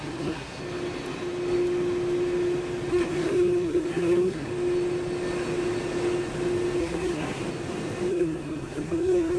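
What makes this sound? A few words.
jet engine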